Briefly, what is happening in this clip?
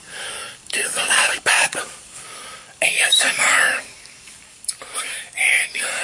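Close-miked wet mouth sounds of chewing and sucking, irregular bursts with sharp lip-smack clicks.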